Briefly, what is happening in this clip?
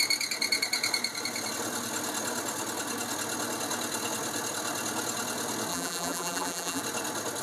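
Boxford lathe running an end mill in its spindle, milling across the face of a metal workpiece held in the tool post.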